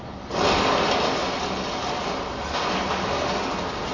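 Caterpillar wheel loader working as it pushes down a small structure: a steady, noisy din of engine and crunching debris that starts suddenly about half a second in.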